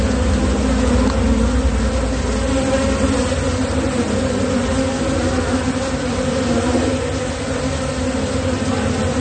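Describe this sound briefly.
Honey bees of a colony buzzing in a steady, even hum over the open hive's top bars.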